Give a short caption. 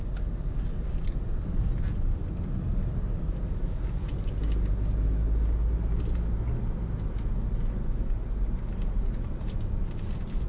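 Inside the cab of a 2023 Chevrolet Colorado ZR2 pickup driving slowly: a steady low rumble of its turbocharged four-cylinder engine and tyres.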